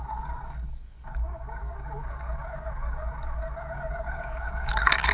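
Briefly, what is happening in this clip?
Electric motor and gears of an Axial SCX10 RC crawler whining steadily as it drives, heard from a camera mounted on the truck.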